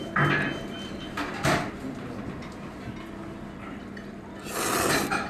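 Tableware knocking twice, a utensil against a dish, with a brief hissing rush near the end.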